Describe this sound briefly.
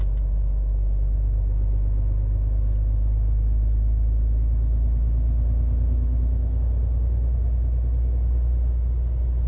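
MAN TGX 470 truck's straight-six diesel and tyres droning steadily inside the cab while cruising on the motorway.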